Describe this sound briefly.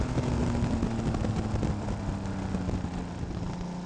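Race car engine heard from on board while lapping a short oval.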